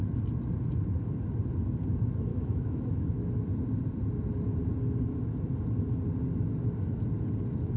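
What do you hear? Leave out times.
Steady low rumble inside the passenger cabin of a Boeing 737 MAX 8, with a few faint steady hums running through it and no change in level.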